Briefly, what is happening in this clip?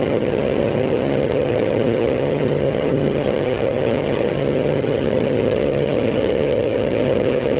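Steady rushing airflow noise inside a glider's cockpit in flight.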